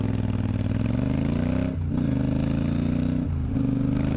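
Triumph Speedmaster 865 parallel-twin engine pulling away from a standstill. The revs rise, drop at an upshift about two seconds in, climb again and drop at a second shift after about three and a half seconds, then the engine runs steady.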